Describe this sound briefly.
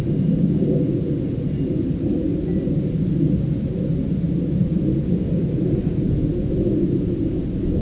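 Wind buffeting a GoPro's microphone.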